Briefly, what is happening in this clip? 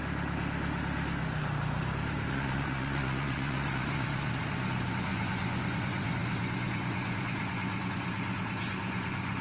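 Diesel engine of a 1973 Sultana coach running at a steady low idle while the bus creeps in reverse.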